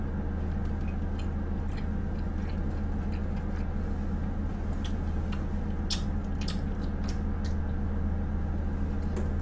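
Close-miked chewing of pizza: scattered small wet mouth clicks and smacks, with a cluster of sharper ones a little past halfway, over a steady low electrical hum.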